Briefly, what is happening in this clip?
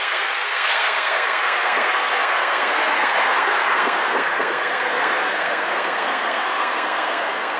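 Vintage Bristol VR double-decker buses driving past on the road, their diesel engines running with tyre and road noise.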